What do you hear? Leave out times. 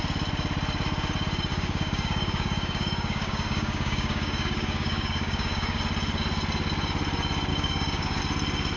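Woodland Mills HM130 bandsawmill's petrol engine running steadily under throttle, driving the band blade.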